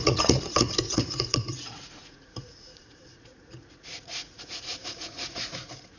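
Danish dough whisk's steel wire coil scraping and clicking against the bowl as wet batter is whisked quickly, stopping about one and a half seconds in. After a short lull, lighter scraping and tapping resumes as the flour mixture is poured in.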